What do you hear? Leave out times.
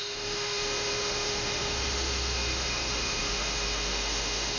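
Small benchtop bandsaw running and cutting a block of sapele hardwood: a steady whine over hiss.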